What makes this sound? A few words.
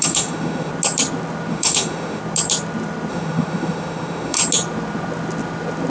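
clicks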